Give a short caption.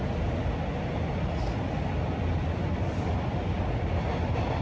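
Bombardier T1 subway train on Toronto's Line 2 heard from inside the car: a steady low rumble as it runs in and slows into a station.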